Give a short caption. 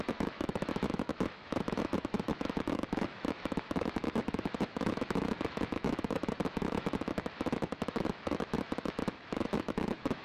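Aerial fireworks display.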